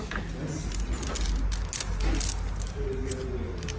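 Steel timing chain of a BMW N57 diesel engine clinking as it is handled and laid over its sprockets: scattered light metallic clicks and jingles, clustered around the middle.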